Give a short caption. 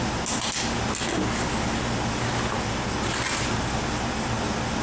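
Plastic coolant jugs being handled on a concrete floor: a few short crinkles and clicks as the foil seal comes off the antifreeze jug and the jugs are shifted.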